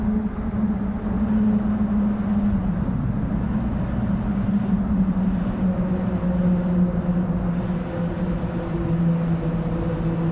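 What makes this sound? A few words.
car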